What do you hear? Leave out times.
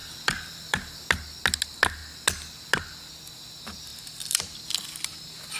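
A knife being knocked down through an upright piece of firewood to split kindling.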